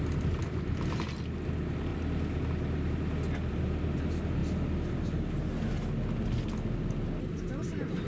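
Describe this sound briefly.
Steady low engine and road rumble of a car heard from inside its cabin while it drives slowly, with a few brief clicks.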